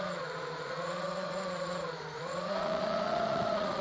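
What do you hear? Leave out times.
Hexacopter's electric motors and propellers whining in flight, picked up by the camera mounted on the craft.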